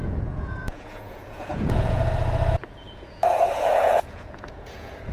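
Water from a hose spray gun hissing into a plastic bucket of soapy water, in several bursts that start and stop abruptly: a short one at the start, a longer one of about two seconds, a shorter one, and another near the end.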